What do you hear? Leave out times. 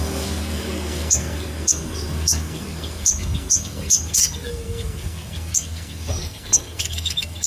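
Male olive-backed sunbird singing.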